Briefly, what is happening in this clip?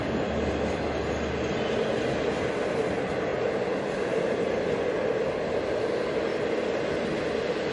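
HXD1D electric locomotive passing close by with a passenger train, a steady rumble of wheels on rail.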